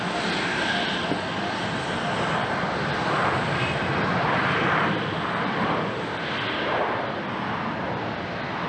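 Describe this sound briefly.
Jet engines of a Boeing 737-800 (CFM56 turbofans) running at the airport, a loud, steady noise that swells and eases slightly.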